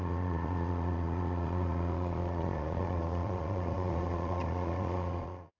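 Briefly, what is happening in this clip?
Outboard motor of a small aluminium skiff running steadily at cruising speed, heard close up from inside the boat, with an unchanging low hum.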